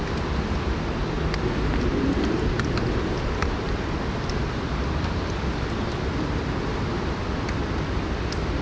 erkrath, neandertal, steilwand
regen an steiler steinwand, flugzeugüberflug, morgens
soundmap nrw:
social ambiences/ listen to the people - in & outdoor nearfield recordings
neanderthal